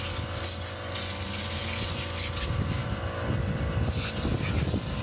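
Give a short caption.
Compressed air hissing from an air-hose blow gun, blowing water out of a freshly washed engine bay, over a steady low hum.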